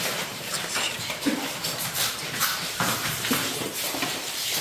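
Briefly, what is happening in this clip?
Children imitating animal sounds with their voices, in short scattered cries.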